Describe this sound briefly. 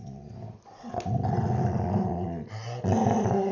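German Shorthaired Pointer making long, low grumbling groans, her happy noises while a Weimaraner licks and cleans her ear.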